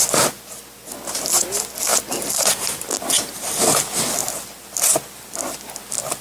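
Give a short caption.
A hand-held tool rubbed and pressed over paper glued onto a binder cover, smoothing the edges flat, giving faint, irregular scratchy strokes.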